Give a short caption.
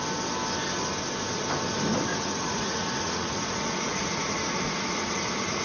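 CNC lathe running while it machines a metal screw-compressor rotor.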